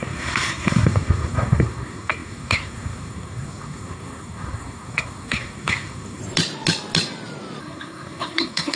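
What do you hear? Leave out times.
A large knife blade chopping and tapping into the woody roots of a Ficus microcarpa, trimming back overgrown roots: sharp ticks and knocks, some in quick runs.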